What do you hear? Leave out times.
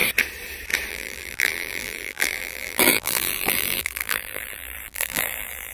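Kinetic sand being scooped with a spoon and sliced with a knife: irregular crisp crackling and scraping clicks as the packed sand breaks apart.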